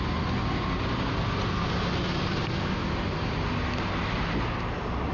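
Road traffic running by: a steady drone of engines and tyres, with one short click a little under two and a half seconds in.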